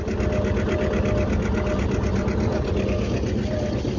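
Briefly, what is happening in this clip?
A 1951 John Deere R's two-cylinder diesel engine running steadily under load as the tractor pulls a harrow, with a rapid, even beat.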